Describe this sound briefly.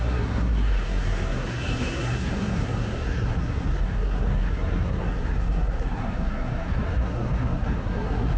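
City street traffic: a steady rumble of cars passing.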